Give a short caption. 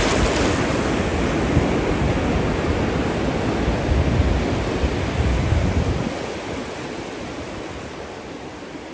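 Ocean surf washing onto a sandy beach, with a low wind rumble on the microphone.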